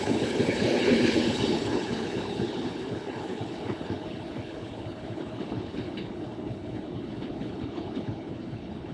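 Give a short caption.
Intercity passenger coaches running past along the platform, the wheels clattering in a rhythm over the rail joints with scattered clicks.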